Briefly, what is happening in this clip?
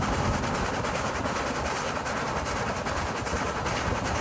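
Steam train running at speed alongside on a parallel track: NSW C32 class locomotive 3265's exhaust mixed with the steady clatter of wheels on rails.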